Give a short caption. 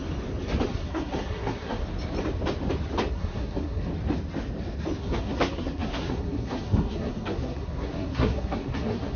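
Passenger train running along the line, heard from on board: a steady low rumble with many clattering wheel clicks over the rail joints and points.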